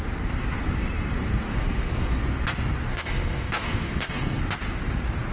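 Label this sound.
hammer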